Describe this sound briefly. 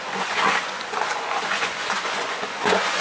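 Irregular footsteps and scuffs on a gritty concrete floor inside a concrete bunker corridor, mixed with knocks from handling the camera: short sharp clicks at uneven intervals.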